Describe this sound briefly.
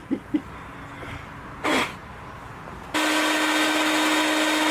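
Porter-Cable 3 1/4 horsepower router running at full speed, cutting a cove profile into solid-surface countertop material: a loud, steady, high whine.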